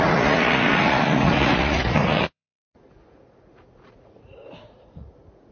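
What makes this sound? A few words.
sound effect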